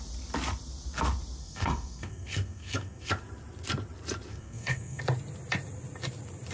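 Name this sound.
knife chopping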